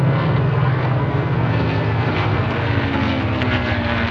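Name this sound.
aircraft engine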